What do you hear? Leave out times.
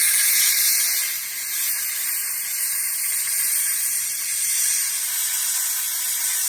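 A power tool cutting metal on the car's lower coilover mount.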